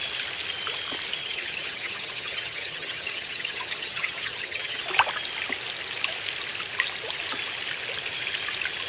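Water trickling and dripping with small splashes as a canoe paddle is stroked through calm water, one splash about four and a half seconds in louder than the rest. Faint high chirps sound in the background.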